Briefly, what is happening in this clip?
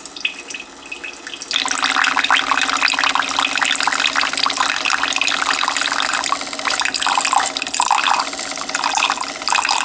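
Keurig K Express single-serve coffeemaker brewing on its strong setting. A faint hum with small ticks runs first.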